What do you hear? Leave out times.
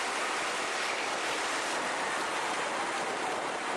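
Go-kart engine running at speed, its pitch rising and falling with the throttle, under a steady rush of noise.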